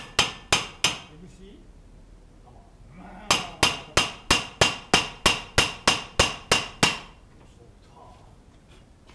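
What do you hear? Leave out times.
Hammer blows ringing on steel at a car's front hub and suspension, with six quick strikes.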